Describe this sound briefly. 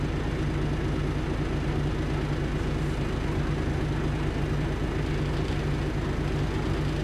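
Cummins LT10 six-cylinder diesel engine of a 1993 Leyland Olympian double-decker bus, heard from inside the passenger saloon, running steadily at one unchanging engine speed.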